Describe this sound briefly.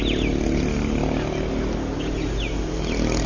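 A vehicle engine running steadily at a low pitch.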